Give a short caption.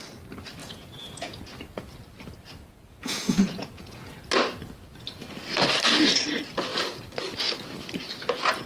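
Snarling, grunting animal-like vocal noises and wet mouth smacking from a person hamming up messy eating, broken by many sharp clicks and knocks.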